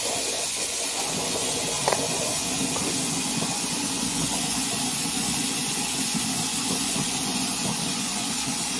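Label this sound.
water tap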